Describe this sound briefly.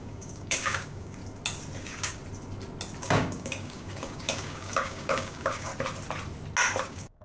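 A spoon stirring and tossing chopped pomelo with spices in a stainless steel bowl.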